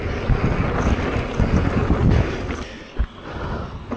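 Wind rushing over the camera's microphone and a mountain bike's knobby tyres rolling down a dry dirt trail, with low thumps as the bike hits bumps. The rushing eases about two seconds in, and there is one sharp knock a little later.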